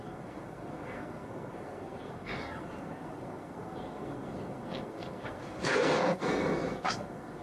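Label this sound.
whale breath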